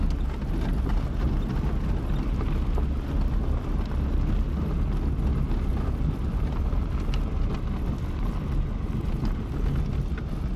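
Car driving over a rough dirt road, heard from inside the cabin: a steady low rumble of engine and tyres, with a few faint clicks.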